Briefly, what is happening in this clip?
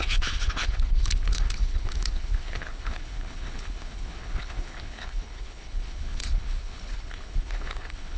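A small campfire being built from a char-cloth tinder bundle: kindling crackling and snapping as it catches, with sticks being handled.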